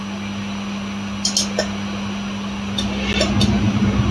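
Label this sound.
computer mouse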